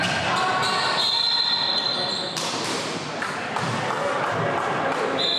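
Basketball bouncing on a gym floor, several sharp knocks, over a murmur of crowd voices in a large hall. A high steady tone sounds twice, each time for about a second.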